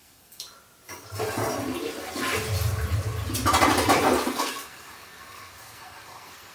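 Toilet flushing: a loud rush of water swirling down the bowl starts about a second in and lasts about three and a half seconds, then settles to a quieter steady hiss of the toilet refilling.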